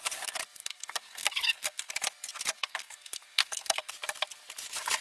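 Utility knife slitting the packing tape along a cardboard box lid, then the cardboard flaps being pulled open: a run of scratchy clicks, crackles and rustles, with a short squeaky scrape about a second in.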